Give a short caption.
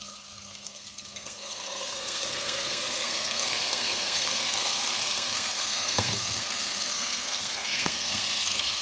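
Food frying in hot oil in a metal wok while being stirred with a spatula.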